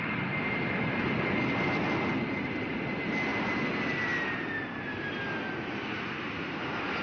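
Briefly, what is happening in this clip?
Jet airliner's engines running loud as it passes.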